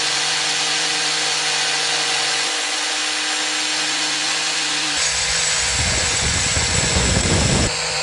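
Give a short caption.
Power tool spinning an abrasive disc against a painted steel tool part, stripping the paint back to bare metal: a steady motor whine under a constant grinding hiss.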